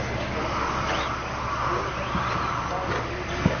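Electric RC buggies racing on a dirt track: a steady whir of motors and drivetrains with tyres on dirt, swelling slightly in the middle as cars pass.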